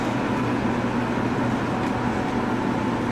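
Steady hum and running noise inside the cab of a Seibu electric train standing still, its onboard equipment idling, with a short hiss about three seconds in.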